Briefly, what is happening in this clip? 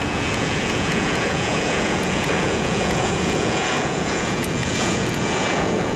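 Jet engines of an Allegiant Air Airbus narrowbody airliner at takeoff thrust during its takeoff roll: a loud, steady rush with a thin high whine on top.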